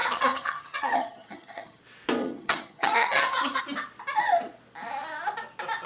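A baby's belly laughs in fits of quick, breathy bursts, with brief pauses about two seconds in and again near five seconds in.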